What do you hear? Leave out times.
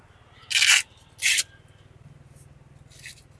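Green husks being torn off a fresh maize cob by hand: a string of short crackling tears and rustles.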